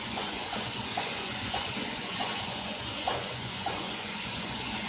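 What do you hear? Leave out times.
Water hissing and splashing in the cooling trough of a horizontal continuous casting line, where a hose pours water over the freshly cast copper strip. Under it is the steady running noise of the casting machinery, with frequent small clicks.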